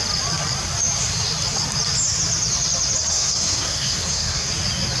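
A steady high-pitched chorus of insects, with a faster pulsing trill standing out for a second or two near the middle.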